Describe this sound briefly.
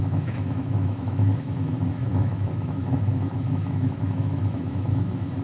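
Stove running steadily under a tawa with a paratha cooking on it: a continuous low rumble.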